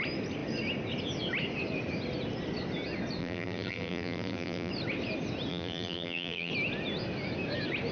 Dawn chorus in the bog, south Estonia
eurasian bittern and other birds out in the bog